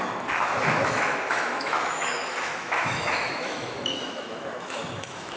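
Table tennis balls clicking and pinging off tables and bats, many short sharp hits scattered through the hall, with a denser, noisier stretch in the first half.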